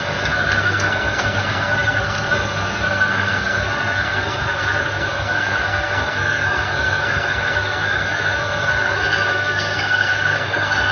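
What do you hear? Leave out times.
A steady mechanical drone with a constant low hum that holds unchanged throughout, with a few faint clicks over it.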